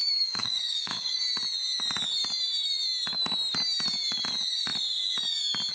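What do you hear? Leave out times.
Whistling Whirl Floral spinning firework screaming: a shrill whistle that keeps sliding down in pitch in quick repeated sweeps, with many sharp cracks throughout.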